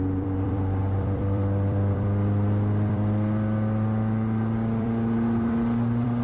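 Scion tC's four-cylinder engine running loud through a TRD exhaust with the resonator deleted, heard from inside the cabin while driving. The drone holds steady with its pitch climbing slowly as the revs rise.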